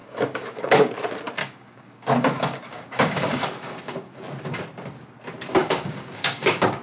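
Product packaging being handled on a desk: irregular bursts of rustling and crinkling, with knocks and clatter as pieces are picked up and set down.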